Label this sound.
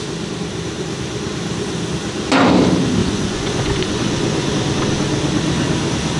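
air blow gun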